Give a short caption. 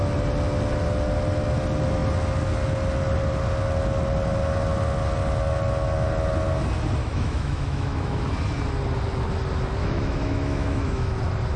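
PGO Tigra 150 scooter's engine running at road speed, with heavy wind buffeting on the microphone.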